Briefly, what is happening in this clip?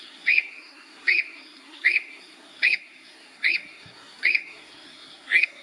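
Squirrel cuckoo calling.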